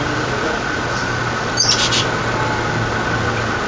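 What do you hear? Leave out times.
Fledgling Nuttall's woodpecker squeaking.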